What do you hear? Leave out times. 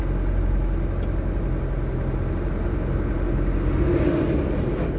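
Vehicle engine and road noise heard from inside a moving vehicle, running steadily with a few short knocks.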